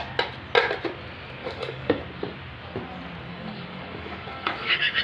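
Plastic bowl and lid knocking and clattering as they are handled and set down on a table: a series of light, sharp knocks, then a quick run of lighter clicks near the end.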